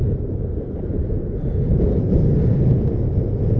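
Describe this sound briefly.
Wind buffeting the microphone: a steady low rumble that swells and eases slightly.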